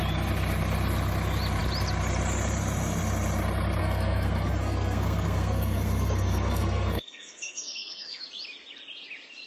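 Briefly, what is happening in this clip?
A small engine running, in stretches that cut abruptly from one to another, with a steady engine hum through the latter middle part.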